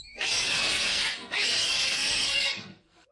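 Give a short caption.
Cats in a standoff.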